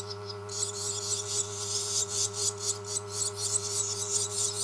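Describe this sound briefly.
Barn swallow nestlings giving rapid, high, continuous begging chatter as they are fed, with a few short pauses. Under it runs a steady electrical hum.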